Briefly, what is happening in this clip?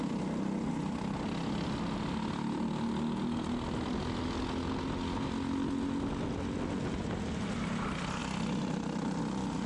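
Briggs & Stratton LO206 four-stroke single-cylinder kart engine running at racing speed.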